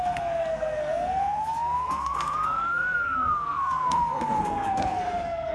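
Police siren wailing slowly: it falls to its lowest pitch about half a second in, rises for about two seconds, falls for about three, then starts to rise again. Behind it are crowd noise and scattered sharp knocks.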